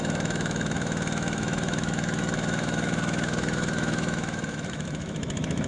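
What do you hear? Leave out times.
Single-cylinder diesel engines of two-wheel walking tractors running steadily under load, hauling trailers through deep mud.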